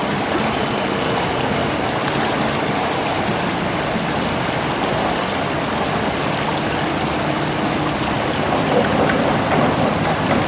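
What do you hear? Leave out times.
Shallow river water running steadily, a continuous even rush of flowing water.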